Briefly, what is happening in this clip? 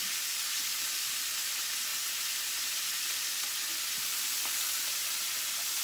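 Chicken pieces frying in a skillet, a steady sizzle as they brown.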